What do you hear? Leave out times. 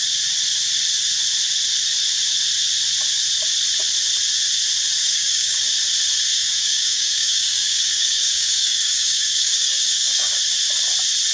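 Loud, steady insect chorus, a continuous high-pitched drone in several bands. A few faint clicks and rustles come through it.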